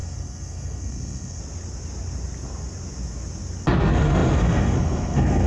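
Distant explosion from the marina's burning boats: a low steady rumble, then one sudden heavy bang about three and a half seconds in, dying away slowly, with two smaller bangs near the end.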